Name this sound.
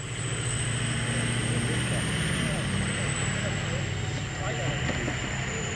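mechanical hum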